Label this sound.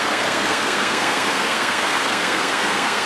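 water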